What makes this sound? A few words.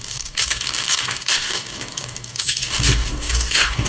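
card pack wrapper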